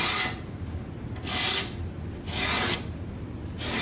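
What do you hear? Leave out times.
Stainless-steel AC fin comb drawn again and again down through the fins of an air-conditioner condenser coil, straightening and cleaning them.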